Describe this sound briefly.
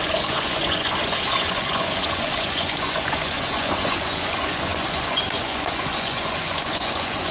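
Freshly distilled tsipouro trickling in a thin, steady stream from the still's metal outlet pipe into a plastic bucket.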